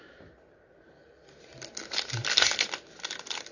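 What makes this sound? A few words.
card pack wrapper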